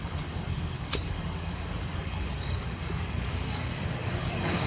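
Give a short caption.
Tobacco pipe being lit.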